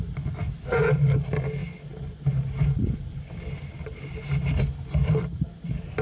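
Low rumble of wind buffeting the microphone, with irregular rustling and scraping from the leaves and twigs around the camera every second or two.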